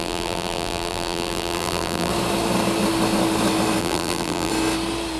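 Table saw running and slowly ripping a block of dark hardwood, a steady motor hum with the blade's cutting noise. Near the end the pitch falls as the saw winds down.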